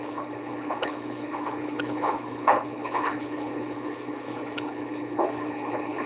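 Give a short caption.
Billiard balls knocking and clacking on a pool table as a cat paws at and walks among them: a handful of irregular sharp knocks.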